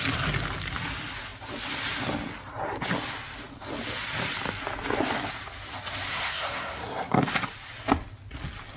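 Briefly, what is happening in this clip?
Water swishing and splashing in uneven swells during wet cleaning.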